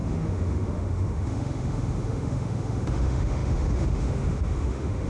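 TVS Raider 125's single-cylinder engine running steadily while riding, under a heavy, fluctuating low rumble of wind on the helmet microphone.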